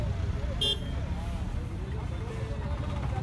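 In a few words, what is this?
vehicle horn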